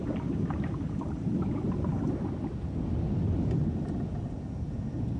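Underwater ambience: a steady low rumble with faint scattered clicks and crackles.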